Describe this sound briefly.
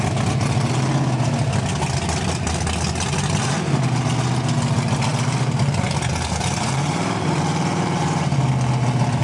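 Ford 406 cubic-inch FE V8 of a 1962 Galaxie drag car running loud at a fast idle.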